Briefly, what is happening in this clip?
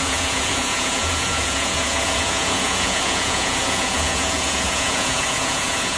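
Band sawmill running and its blade sawing lengthwise through an acacia log.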